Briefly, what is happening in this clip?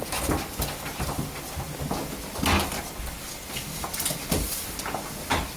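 Scattered knocks and clicks.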